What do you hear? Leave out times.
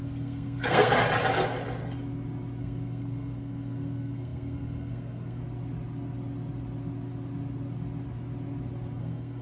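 Steady low machine hum.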